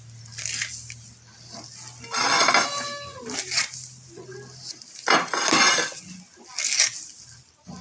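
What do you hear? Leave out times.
Scattered knocks and scrapes of a knife and avocado slices being set onto a rice dome on a hard plate.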